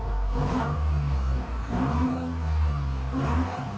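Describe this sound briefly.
Ford Fiesta ST Mk8's 1.5-litre turbocharged three-cylinder revved in a series of short throttle blips, each rising and falling in pitch, through a newly fitted RS-style exhaust with its valve open in sport mode.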